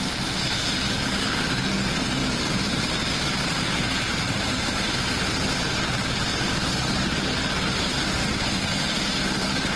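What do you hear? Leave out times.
AgustaWestland HH-101A Caesar, a three-engined military helicopter, running steadily on the ground with its main rotor turning. The noise stays constant throughout, with a faint unchanging whine.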